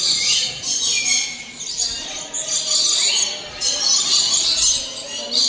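A flock of caged aviary birds squawking and chattering: harsh, overlapping calls that come and go in bursts, some sliding down or up in pitch.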